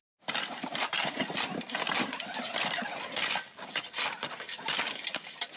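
Shovels digging into rocky dirt: steel blades scraping and striking soil and stones in quick, irregular strokes.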